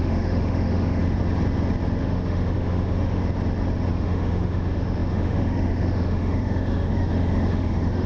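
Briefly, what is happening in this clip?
Robinson R22 helicopter in steady cruise, heard from inside the cabin: its engine and rotors make an even, unchanging drone dominated by a strong low hum.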